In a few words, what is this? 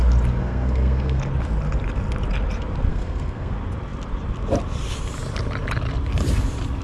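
cat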